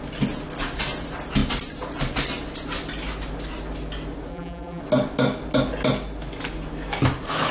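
Meal-table sounds: a fork clinking and scraping on a plate, with scattered small knocks and four sharp clinks in quick succession a little past the middle.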